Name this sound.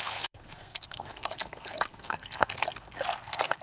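water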